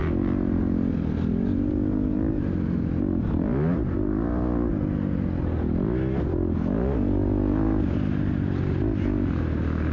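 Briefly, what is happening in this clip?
Dirt bike engine being ridden hard off-road, its pitch rising and falling over and over as the throttle is opened and closed.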